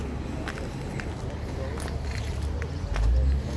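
Voices of people talking in the street, with no one close to the microphone. Under them runs a steady low rumble that swells briefly near the end, and there are a few light clicks.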